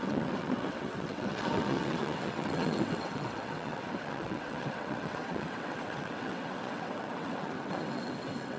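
TEM2 shunting diesel locomotive rolling slowly along yard track, its six-cylinder diesel engine running with a steady rough rumble. Faint high squeals from the wheels on the curved rails come and go.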